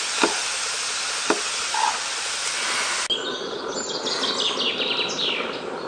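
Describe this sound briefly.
Vegetables sizzling in a pan, with two sharp strikes of a Böker Plus Sanyougo kitchen knife chopping garlic on a plastic board.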